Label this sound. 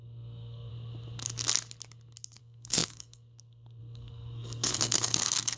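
plastic bag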